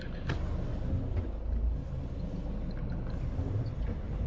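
Steady low rumble of wind and sea on a small boat offshore, with a few light clicks about half a second in as the spinning reel is handled.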